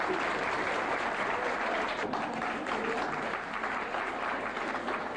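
Audience applauding: many people clapping together.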